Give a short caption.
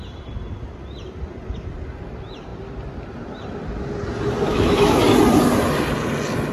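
Wind and road rumble from a moving bicycle.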